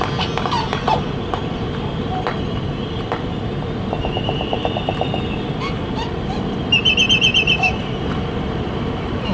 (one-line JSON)
{"title": "United States Minor Outlying Islands - Laysan albatross dancing ...", "date": "1997-12-25 11:00:00", "description": "Sand Island ... Midway Atoll ... laysan albatross dancing ... Sony ECM 959 one point stereo mic to Sony Minidisk ... background noise ...", "latitude": "28.22", "longitude": "-177.38", "altitude": "9", "timezone": "Pacific/Midway"}